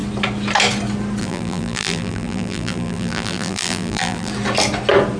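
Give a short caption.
DeWalt scroll saw stopped while the blade is threaded through the next hole, with scattered clicks and taps from the workpiece and blade clamp being handled.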